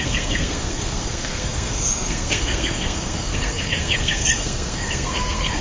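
Forest ambience: a low steady background haze with a faint, constant high whine, over which short runs of quick chirps from small wild creatures repeat every second or two.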